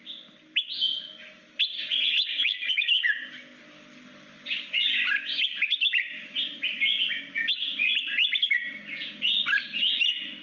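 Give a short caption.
Red-whiskered bulbul singing in the wild 'forest voice' (giọng rừng) style: a fast run of short, clear whistled notes in quick phrases.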